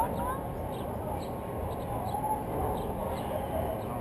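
Roller coaster car creeping slowly along the station track, a steady low running noise, with faint voices in the background near the start.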